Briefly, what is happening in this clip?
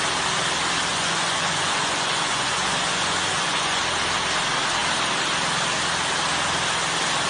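Steady, even background noise with a low hum that swells and fades irregularly underneath.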